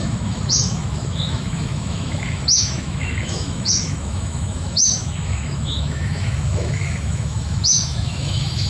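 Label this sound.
bird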